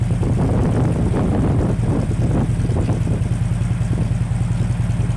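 Harley-Davidson Electra Glide touring motorcycle's V-twin engine idling steadily close by.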